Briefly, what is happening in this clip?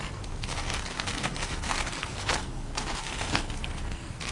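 Clear plastic bag crinkling in irregular crackles as a pair of sunglasses wrapped in it is handled.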